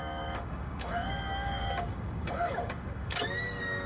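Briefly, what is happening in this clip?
Yamaha 90 outboard's power tilt-and-trim unit running: the electric motor and hydraulic pump whine as they raise the motor.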